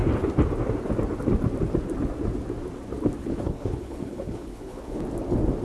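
Thunderstorm: heavy rain with a low, rumbling thunder underneath, loudest right at the start, with a couple of sharp cracks.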